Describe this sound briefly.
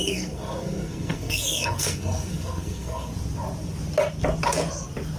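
Hand screen printing with a squeegee: ink scraped across the screen mesh.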